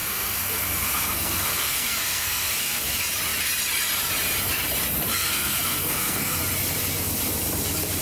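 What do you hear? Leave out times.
Freight train of autorack cars rolling past close by: a continuous rumble and hiss of steel wheels on rail, with some wheel squeal and clicks.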